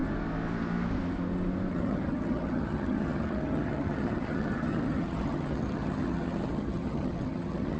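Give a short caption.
Porsche sports car's engine and road noise heard from inside the cabin while being driven hard.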